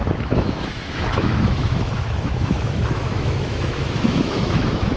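Wind buffeting the microphone in a rough, uneven rumble, over shallow surf washing and breaking on the beach.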